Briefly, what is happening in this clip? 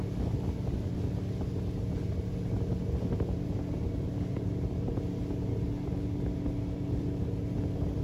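Motorboat engine running at a steady cruising speed, with wind on the microphone.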